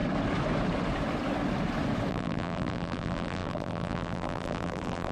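Inflatable boat underway under motor: a steady rush of water churning in its wake, mixed with wind. It cuts in abruptly right at the start.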